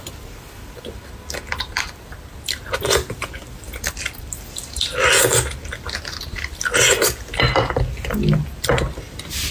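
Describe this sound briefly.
Close-miked chewing and sucking of beef bone marrow. Small clicks run throughout as a metal pick works inside the bone, and there are several louder sucking sounds.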